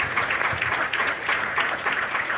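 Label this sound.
applause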